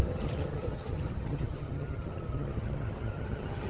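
The Cummins ISM inline-six diesel and Allison B500R automatic transmission of a 2000 Neoplan AN460A articulated bus running steadily, a continuous low engine drone with faint whining tones over it.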